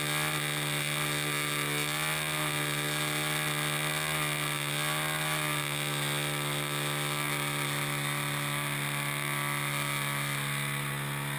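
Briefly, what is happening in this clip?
RC Piper Cub model's motor and propeller running steadily in flight, heard from inside the model's cabin along with rushing air.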